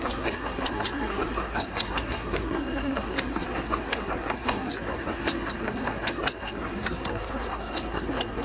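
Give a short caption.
Heavy diesel engines of a bulldozer and dump trucks running steadily, with scattered short clicks.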